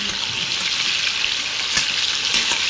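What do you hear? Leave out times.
Lamb loin searing skin-side down in a hot steel pan.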